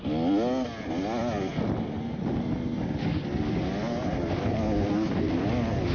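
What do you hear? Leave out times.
Motocross dirt bike engine revving up and down as the bike is ridden around a dirt track, with wind and ground noise from the onboard camera.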